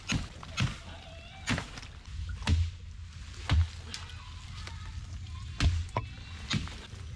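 Machete blade chopping into the trunk of a small green thorn tree: about ten sharp blows, roughly one a second, with a pause of about two seconds midway.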